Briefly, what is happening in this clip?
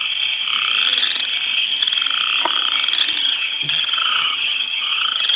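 Night chorus of frogs.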